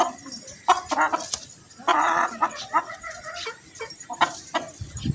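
Chicken clucking: a series of short clucks, with a longer call about two seconds in. A low rumble comes in near the end.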